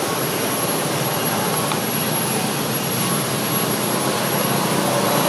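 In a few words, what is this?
engine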